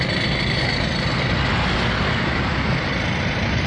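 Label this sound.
traffic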